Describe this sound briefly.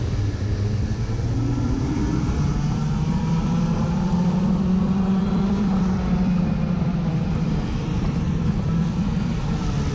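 Racing go-karts running at race pace.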